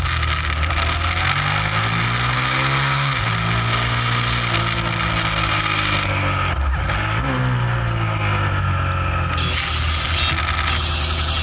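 Motorcycle engine heard from an onboard camera at speed on a race track, revving up and dropping back through gear changes and corners, with wind rushing over the microphone. The pitch climbs and falls sharply about three seconds in, and again about six and a half seconds in.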